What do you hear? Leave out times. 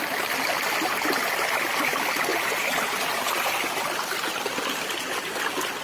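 Shallow stream running over rocks and pebbles.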